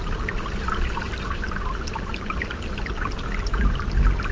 SBG, Salts del Rec de la Tuta - Torrente
Tarde calurosa en el torrente. Varias libélulas sobrevuelan su curso de arriba abajo, produciendo un leve zumbido al cruzar.
St Bartomeu del Grau, Spain, 14 August